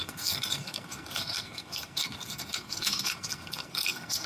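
Red cardstock petals of a paper flower crinkling and rustling as fingers press and adjust the glued layers, a faint, irregular run of small crackles.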